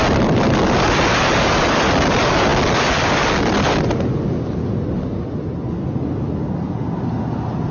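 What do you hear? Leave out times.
Supertech twin towers collapsing in a controlled implosion: a loud, dense rumble of falling concrete and debris.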